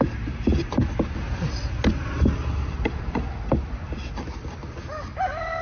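Scattered sharp clicks and knocks, then a rooster crowing near the end: one long held call.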